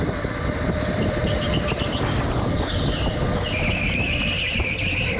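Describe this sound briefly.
Electric go-kart driven hard, heard from the seat: the motor's whine wavers up and down with speed over a steady rumble, and the tyres squeal in repeated bursts through the corners.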